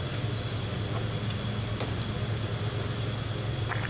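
Steady high-pitched insect chorus of late-summer crickets chirring in the background, with a single faint click about one and a half seconds in.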